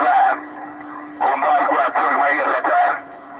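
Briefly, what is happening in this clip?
Voices of distant stations received over an HR2510 radio tuned to 27.025 MHz, too unclear for a transcript to catch, with steady whistle tones running under them.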